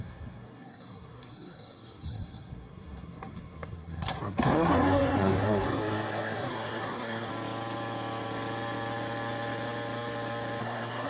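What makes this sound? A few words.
chainsaw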